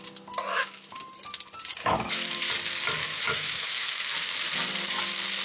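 Egg fried rice frying in a pan, stirred and scraped with a wooden spatula. About two seconds in, a loud, steady sizzle starts.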